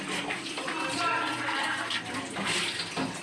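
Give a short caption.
Wet stirring and sizzling as chicken pieces are turned through a thick qorma gravy in a nonstick wok with a silicone spatula, the chicken just mixed into the fried masala; an irregular, continuous churning.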